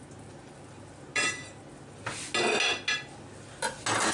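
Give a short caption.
Carving fork and kitchen knife clinking and scraping against a porcelain plate as slices of pork roast are put onto it, with a few knocks as the utensils are laid down.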